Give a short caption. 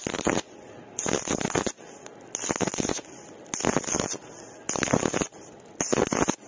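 A flux-coated stick electrode taps and clicks against rusty square steel tubing.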